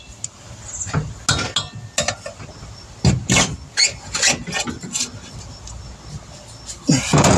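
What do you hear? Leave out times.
A metal pry tool clinking and scraping against a motorcycle wheel rim as a new tire's bead is levered on by hand, with short rubber squeaks and irregular knocks.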